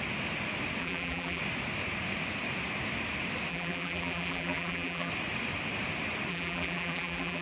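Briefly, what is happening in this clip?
Waterfall pouring into a rocky pool: a steady, even rush of falling water.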